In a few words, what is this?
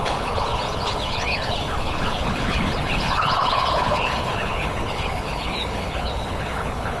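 turkey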